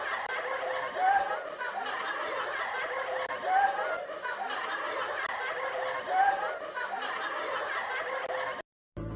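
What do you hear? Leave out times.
A steady bed of laughter.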